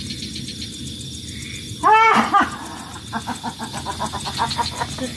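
A person's loud cry rising and falling in pitch about two seconds in, then a quick run of high-pitched, cackling, laugh-like yelps. It is the sound of someone going into a trance as a spirit is called into them.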